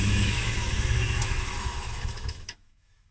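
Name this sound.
wood lathe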